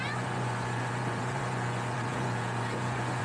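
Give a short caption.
Motorboat engine running steadily under way, a constant low drone with the rush of water and wind around the boat. Faint voices come through now and then.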